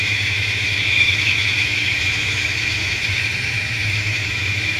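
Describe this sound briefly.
Polaris Indy snowmobile's two-stroke engine running steadily under way on the trail, with a steady high whine over a low hum.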